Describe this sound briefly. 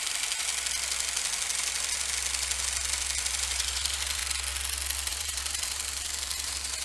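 LEGO Power Functions electric motors whirring, with the plastic gears and the mock engine's pistons of a motorized LEGO Technic 42078 Mack truck clattering. It is a steady high-pitched whir and rattle.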